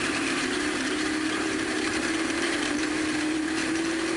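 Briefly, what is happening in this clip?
Race truck engine running hard at racing speed.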